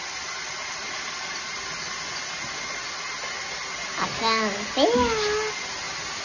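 Lego Technic tank's twelve Powered Up L motors and geartrains whirring steadily as it drives on its tracks under load, towing a child along the floor. About four seconds in, a child's voice cries out briefly with a rising and falling pitch.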